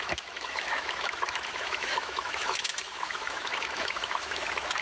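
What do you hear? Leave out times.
Small spring trickling steadily as an arrow and a freshly shot grouse are rinsed in it.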